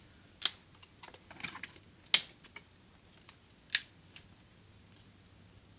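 Small wood campfire crackling: scattered faint ticks and three sharp pops, about a half, two and three and a half seconds in.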